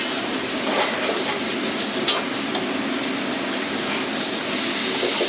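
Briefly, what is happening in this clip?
Commercial wok range running with a loud, steady rush of its high-powered burners and exhaust hood, broken by scattered sharp metal clanks of a ladle against the woks.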